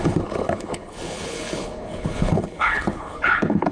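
A dog barking in short repeated barks, with a cluster of them about three seconds in. Between the barks, handling knocks and the rustle of a cardboard box and wire being packed into a scooter's plastic storage compartment.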